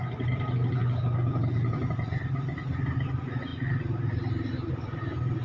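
A motor engine running steadily: a low, even hum that holds its pitch.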